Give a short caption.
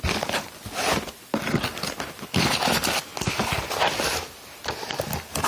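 Cardboard shipping box being cut open with a knife and its flaps and packing paper handled: irregular scraping, rustling and clicking in short bursts.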